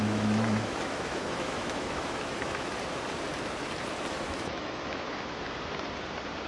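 Steady rain falling on forest foliage, an even hiss throughout.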